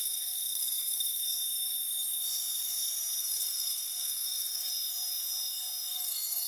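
Small cordless electric screwdriver running steadily with a high whine, backing a long screw out of an RC crawler's plastic axle housing, then cutting off.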